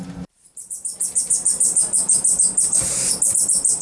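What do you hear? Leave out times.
Night-time forest animal sounds.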